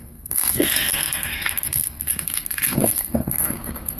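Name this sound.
card pack wrapper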